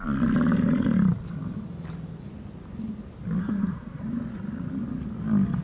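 American bison bulls bellowing in the rut: a long deep bellow near the start, several shorter bellows in the middle, and another long bellow beginning near the end.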